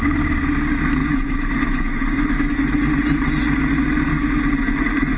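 Kawasaki KLR650's single-cylinder engine running steadily while riding a dirt trail, heard from on the bike with a low rumble underneath. The sound cuts off suddenly near the end.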